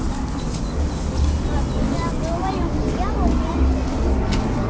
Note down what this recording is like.
Walkinth through rows of merchants near "Jubileum" market in Barnaul. Voices in Russian, commercials, cars, ambient noise.